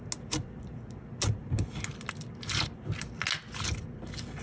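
Slime being squished and played with by hand, making irregular sticky clicks and pops, with the loudest about three and a half seconds in.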